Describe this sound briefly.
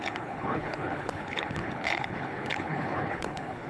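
Thundercat inflatable racing boat running at speed through swell: the outboard engine and rushing wind and water make a steady roar, broken by many sharp irregular knocks and spatters as the hull slams waves and spray hits.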